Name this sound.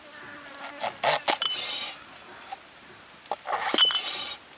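cleaver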